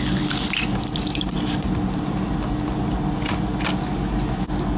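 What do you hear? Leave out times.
Floral foam being crushed and crumbled by hand, some of it soaked in water, giving soft wet squishes and clusters of small crackles.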